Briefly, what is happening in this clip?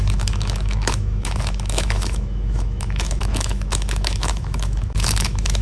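Unboxing handling noise: a paperboard toy box and a clear plastic bag being handled, crinkled and cut with small scissors, giving an irregular run of sharp clicks, crackles and snips over a steady low hum.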